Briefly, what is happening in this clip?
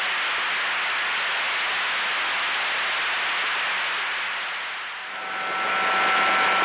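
Outboard motor running flat out on a small speeding boat, under a steady rush of wind and water.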